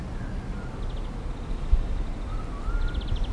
Köln, Deutschland - Garten der Religionen / Garden Of Religions
Aus dem Garten sind die Geräusche der umgebenden Straßen zu hören, ein Krankenwagen, Autos. In einem Gebäude am Rand des Gartens arbeiten Handwerker.
From the garden the sounds of the surrounding streets are heard, an ambulance, cars. In a building at the edge of the garden working craftsmen.
21 July, 12:30